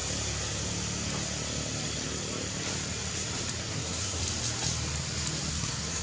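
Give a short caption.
Steady low rumble with a constant high-pitched hiss above it.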